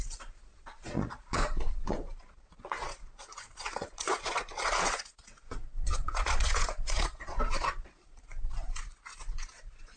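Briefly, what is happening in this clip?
Hands tearing and crinkling open a Donruss Optic football card hobby box: its wrapping and cardboard rustle in irregular bursts.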